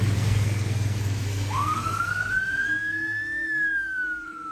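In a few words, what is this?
police siren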